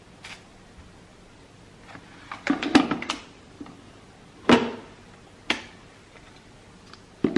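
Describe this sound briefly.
Kitchen items being handled: a series of plastic clicks and knocks with short scraping and rustling stretches, as a drip coffee maker's filter basket and a clear plastic lidded container are worked by hand.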